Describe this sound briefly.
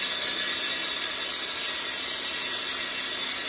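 Kärcher Full Control pressure washer spraying through a wet sandblasting attachment at an alloy wheel.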